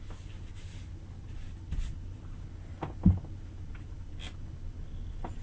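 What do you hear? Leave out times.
Whiteboard eraser rubbing across the board in repeated strokes.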